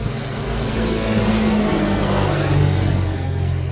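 A motor vehicle's engine drone with a low hum that swells through the middle and eases off near the end, as of a vehicle passing by.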